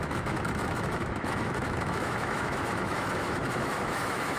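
Dense, unbroken barrage of vedikkettu fireworks: blasts come so fast that they merge into one continuous rumble and crackle, loud and steady, with no break.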